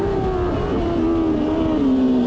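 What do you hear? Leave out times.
A 600cc micro sprint's motorcycle engine racing on a dirt oval, heard close.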